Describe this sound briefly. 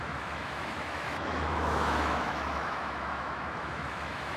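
Road traffic: cars passing by on a paved road.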